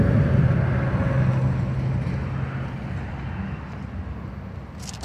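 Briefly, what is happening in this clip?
Low engine rumble of something passing, fading steadily away.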